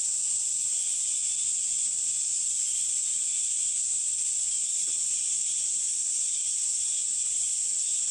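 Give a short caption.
A dense, steady, high-pitched insect chorus that does not let up, with a fainter lower buzz in it that flickers slightly.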